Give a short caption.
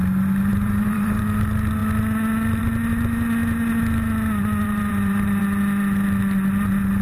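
Motorcycle engine heard from on board while riding hard through bends: the engine note climbs and falls with the throttle.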